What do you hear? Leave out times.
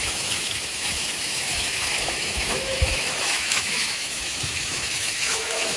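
A mixed flock of sheep and goats bleating now and then.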